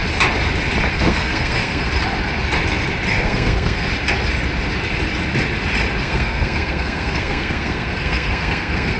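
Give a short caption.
A long freight train of railway tank wagons rolling past: a steady rumble and hiss of wheels on rail, with a few sharp clicks at rail joints.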